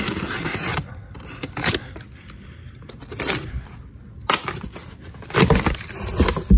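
Corrugated cardboard shipping box being opened by hand: scraping, rustling and tearing of the cardboard flaps, with several sharper scrapes and a dull low thump near the end.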